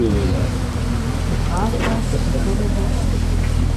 Altenberg - Gespräch am Kiosk / talk at the kiosk
a woman talks about a tragic accident, an old man responds with a joke.
Odenthal, Germany, 20 September 2009